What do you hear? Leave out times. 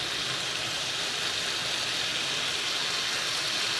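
Shrimp, hotdog slices and vegetables sizzling steadily in a frying pan: an even hiss.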